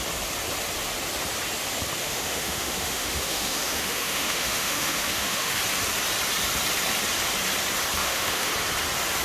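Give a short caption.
Mountain stream rushing over granite cascades and a small waterfall: a steady rush of water that changes abruptly in level a few times. A few faint sharp ticks sound over it.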